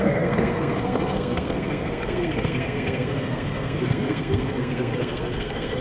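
On30 model train rolling along its track, heard from a camera riding on one of its cars: a steady rumble with faint wheel clicks, under the murmur of voices in a large hall.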